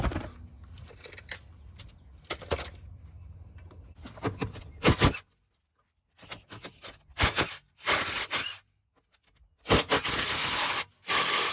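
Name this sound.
impact wrench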